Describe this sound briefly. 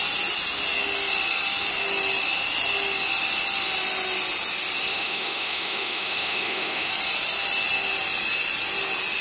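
Electric car polishing machine running steadily as it buffs a car's paint, a motor whine over a high hiss.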